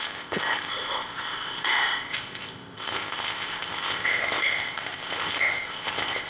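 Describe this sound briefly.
Plastic zip-top bag crinkling and rustling as it is opened and handled.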